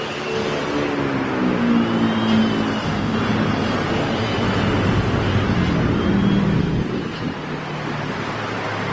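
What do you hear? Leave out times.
Steady urban road traffic noise, with cars and motorbikes running by.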